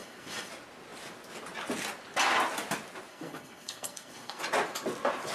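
A heavy Suzuki 425cc twin-cylinder motorcycle engine being shifted and set down onto a steel mounting frame on a wooden bench. A sudden metal clunk and scrape comes about two seconds in, followed by a few smaller knocks.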